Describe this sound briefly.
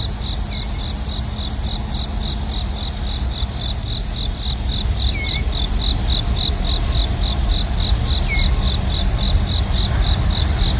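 Crickets chirping in a steady, evenly pulsed rhythm over a constant high insect drone.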